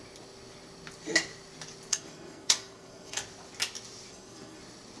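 Irregular sharp clicks and taps of plastic being handled over about four seconds as a rubber balloon is stretched over the neck of a plastic soda bottle, with a faint steady hum underneath.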